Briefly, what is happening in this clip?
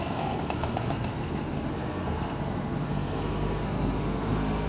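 Slow-moving street traffic: car and motorcycle engines running with a steady low rumble and tyre noise on a wet road.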